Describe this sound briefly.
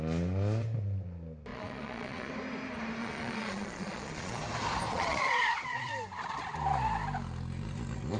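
Rally cars driven hard through corners one after another, engines revving up and down through gear changes with sharp crackles and pops when lifting off. Tyres squeal as the cars slide through hairpin bends.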